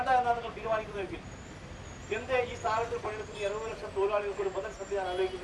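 A crowd of women marchers chanting protest slogans in short, high-pitched phrases, some held long, over a low street-noise background.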